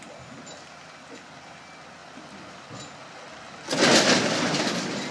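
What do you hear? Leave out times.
Scania road train reversing with a low, steady running sound.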